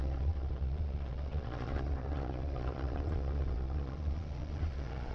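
Suzuki motorcycle engine running at a steady, low pace on the move, with the tyres crunching over a loose gravel track.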